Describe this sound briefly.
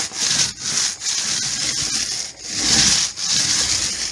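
Paint roller loaded with emulsion rolling up and down a plastered wall: a wet, rubbing hiss in a run of strokes, each swelling and falling away. This is the final coat going on.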